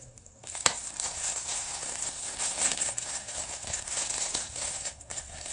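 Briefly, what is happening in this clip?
White plastic courier mailer bag crinkling and rustling as it is handled and opened by hand.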